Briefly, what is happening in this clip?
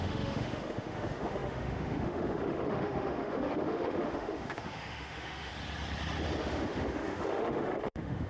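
Motorcycle engine running at cruising speed on the road, with wind rushing over the microphone.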